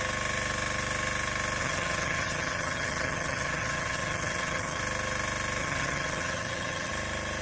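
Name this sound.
welding generator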